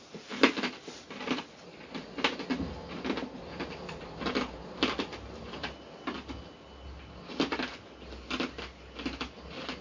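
Someone chewing crunchy pretzel pieces: soft, irregular crunches, about one or two a second.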